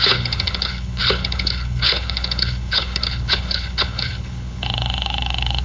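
Rotary telephone being dialled: about six runs of rapid, even clicks as the dial spins back for each digit, then a steady buzzing ring tone for about a second near the end.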